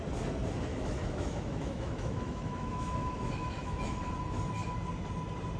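New York City Subway train of R188 cars running past on the elevated tracks: a steady rumble with wheels clicking over the rail joints. A steady high whine joins about two and a half seconds in.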